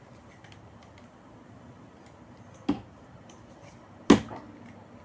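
Two sharp plastic clicks about a second and a half apart, the second louder, with a few faint ticks around them: the plastic head and fittings of a 3366 tripod being handled and snapped into place by hand.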